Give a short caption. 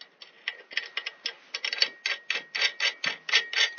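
Ratchet wrench clicking in quick strokes as it tightens the bolts holding a plate-steel tab to a sawmill bed bunk, with a faint metallic ring.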